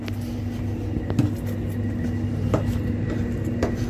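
Steady low hum inside a double-deck regional train carriage, with a handful of sharp knocks from footsteps on the stairs and floor.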